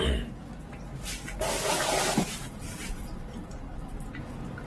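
A dachshund chewing and tearing at a raw whole duck, making wet, squelching eating sounds. There is a short burst just after the start and a louder, longer wet stretch about one and a half seconds in.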